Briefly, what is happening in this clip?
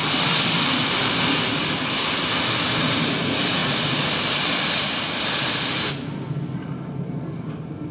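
A narrow-gauge Quarry Hunslet 0-4-0 saddle-tank steam locomotive hauling its coaches past with a steady low rumble.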